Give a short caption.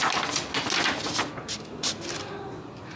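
Sheets of printer paper rustling as they are handled, with scattered light taps and clicks.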